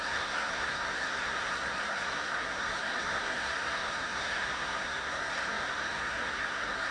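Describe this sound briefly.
Motorcycle riding at a steady speed: an even rush of wind on the microphone mixed with road noise, with no change in pace.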